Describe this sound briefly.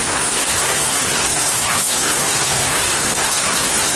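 Steady rain: an even hiss with many small, sharp drop ticks scattered through it.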